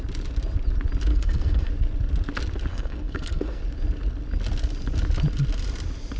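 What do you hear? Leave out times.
Mountain bike rolling fast down a rocky forest singletrack: a steady low rumble of tyres and wind on the camera microphone, scattered with sharp clicks and knocks as the bike rattles over stones and roots.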